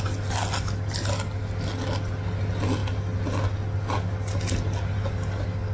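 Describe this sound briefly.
Close-miked chewing and biting of chicken wontons and instant noodles: irregular wet mouth clicks and crunches.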